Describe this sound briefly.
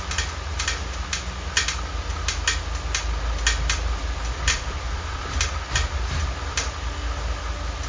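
A steady low background rumble.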